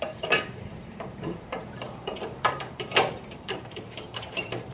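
Irregular sharp clicks and taps of plastic push-pin grille clips being pressed and snapped into their holes, with handling noise between them. The clips are stiff and hard to seat.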